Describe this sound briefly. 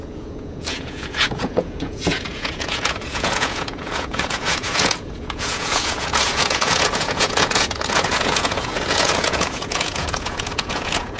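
A translucent paper bag and a paper art print being handled.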